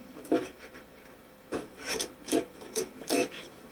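Light handling sounds of thin wires being pulled through a black plastic model frame: soft rubbing and a handful of small plastic clicks and taps, the sharpest a little past three seconds in.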